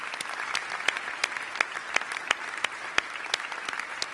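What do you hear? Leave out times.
A crowd applauding steadily: many hands clapping together in a dense patter, with single sharp claps standing out.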